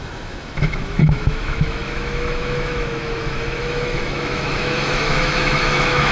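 A few sharp thumps come about a second in. Then an off-road SUV's engine runs steadily under load as the vehicle crawls across sandy ground towards the camera, getting gradually louder.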